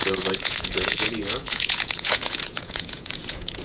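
Foil wrapper of a Topps baseball card pack crinkling in the hands as it is opened. The crackles are loudest right at the start and thin out near the end.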